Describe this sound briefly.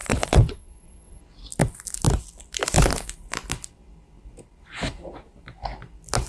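A clear dried film being peeled and pulled off a rubber ear model with a metal pick: irregular bouts of crackling and tearing with short pauses between them.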